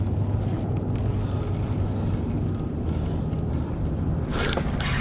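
Baitcasting reel being cranked against a hooked largemouth bass, over a steady low rumble. A few short scraping bursts come near the end.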